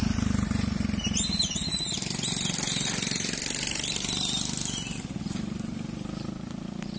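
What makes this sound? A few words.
engine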